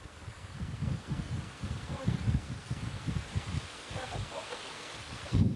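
Wind noise rumbling irregularly on a camcorder microphone, with rustling foliage and a steady hiss. The sound cuts off suddenly near the end into louder rumbling.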